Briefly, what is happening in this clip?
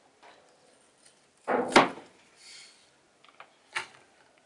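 Kitchen knife striking a wooden cutting board as vegetables are sliced.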